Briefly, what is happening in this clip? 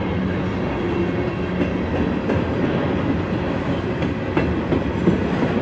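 Freight train boxcars rolling past close by: a steady rumble and clatter of steel wheels on the rails, with brief high wheel squeals now and then.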